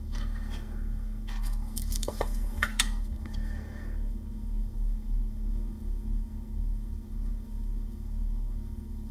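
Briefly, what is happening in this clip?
Small clicks, taps and rustles of pliers and a film capacitor being handled and set down on a cutting mat. They come in bursts.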